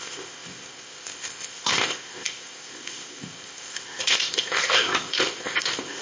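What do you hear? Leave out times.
Small sharp metallic clicks and scrapes of a pin-tumbler lock cylinder being handled and worked apart by hand.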